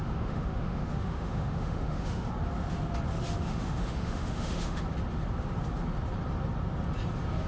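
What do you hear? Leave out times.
Steady low hum and rumble of a stationary Hanshin 5500 series electric train's onboard equipment, heard from inside the cab, with a few faint short chirping tones now and then.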